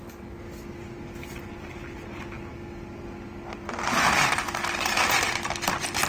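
A low steady hum. About three and a half seconds in, a pile of small rusty steel screws, nuts and linkage rods from a Traxxas Slash 2WD RC car is tipped out of a clear plastic box and clatters and jingles into a plastic tub of white vinegar. The clatter runs on to the end.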